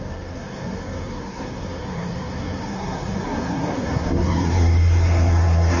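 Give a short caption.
Class 158 diesel multiple unit drawing into the platform and passing close by.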